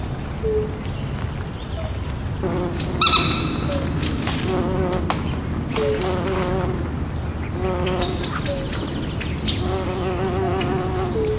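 A fly buzzing near the microphone in repeated spells, over small birds chirping at a pond. A loud, sharp call stands out about two and a half seconds in.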